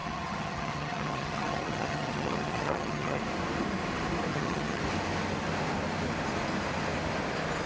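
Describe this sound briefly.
Kanto Railway KiHa 532 diesel railcar pulling into a station, its running noise and wheels on the rails growing louder as it comes close.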